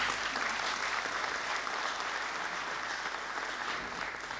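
Audience applauding, a dense steady clapping that tails off near the end.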